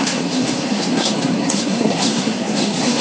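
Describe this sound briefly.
Wet chewing and mouth sounds of someone eating luchi with curry by hand, with scattered soft clicks and squishes, over a steady low hum.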